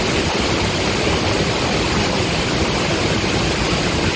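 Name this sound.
waterfall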